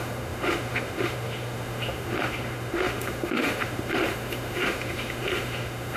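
Close-up chewing of a crisp pistachio pomegranate cracker spread with goat cheese: a series of irregular crunches, the loudest just after the start and again near three and a half seconds in.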